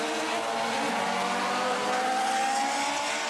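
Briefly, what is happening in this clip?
Several autocross race cars running together, their engines revving up and dropping back again and again through gear changes, with more than one engine heard at once.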